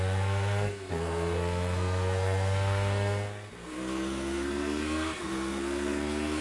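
Motorcycle engine accelerating hard through the gears. Its pitch climbs steadily and dips briefly at each of about four gear changes.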